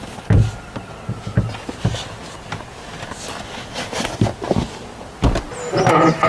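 Scattered light footsteps and knocks, with a louder, briefly pitched burst of sound near the end.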